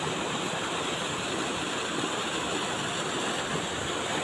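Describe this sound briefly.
Small waterfall pouring over rocks into a plunge pool: a steady rush of falling water.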